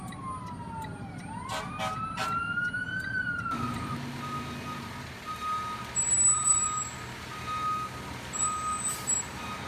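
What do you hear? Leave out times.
Fire truck siren wailing in long rising and falling sweeps, with a few short horn blasts, over engine and traffic rumble.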